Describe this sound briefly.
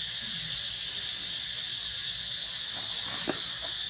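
Steady, high-pitched insect chorus.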